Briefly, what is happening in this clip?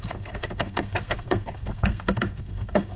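Handling sounds from wrapping a motorcycle exhaust pipe in woven fibreglass heat wrap.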